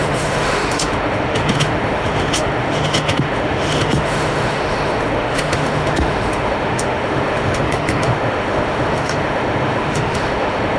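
Carbon-steel knife whittling dry pear wood: irregular small clicks as the blade cuts and pares off shavings, over a faint steady hiss.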